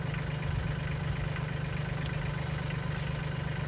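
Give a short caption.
Mahindra 1626 compact tractor's three-cylinder diesel engine idling steadily, with scattered rustles and knocks of branches being thrown onto its grapple.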